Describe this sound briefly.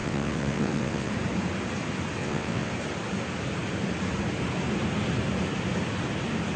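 Heavy rain pouring steadily.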